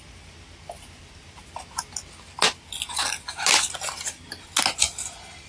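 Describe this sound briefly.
Cardboard blind box and its packaging being handled and opened by hand.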